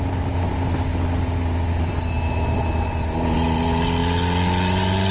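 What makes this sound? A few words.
car engine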